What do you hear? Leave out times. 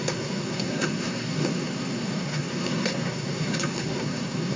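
Scattered light clicks of lock picks working in a Bilock lock cylinder.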